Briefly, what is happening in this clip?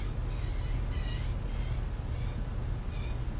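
Quorum Estate ceiling fan running with a steady low motor hum.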